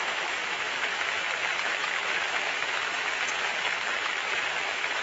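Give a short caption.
Steady rain falling on the surrounding forest foliage, an even hiss.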